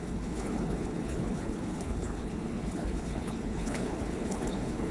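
Cabin noise of a Boeing 737-400 taxiing on the ground: a steady low rumble from its CFM56-3 turbofans at idle and the rolling wheels, with a few faint clicks and rattles.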